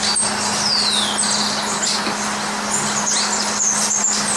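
Scattered high, thin chirps of forest birds, with one clear falling whistle about a second in, over a faint steady low hum.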